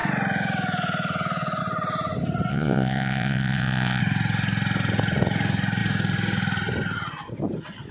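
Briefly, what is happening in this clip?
Motorcycle engine running as the bike is ridden along.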